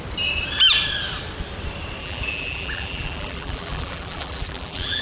Awakening of the dawn, some birds, faraway foxes, mud birds
Argentina, 23 August 2021